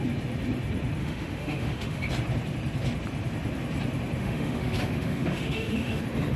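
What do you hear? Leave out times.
Passenger train's LHB coaches rolling slowly past on arrival: a steady low rumble with occasional sharp wheel clacks over rail joints.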